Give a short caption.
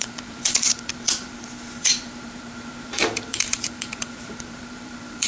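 Irregular sharp metallic clicks of steel rollers in a roller bearing around a tractor gear shaft being prodded and rattled in their race, checking which rollers are loose and which are tight. The owner suspects a slightly bent shaft. A faint steady hum runs underneath.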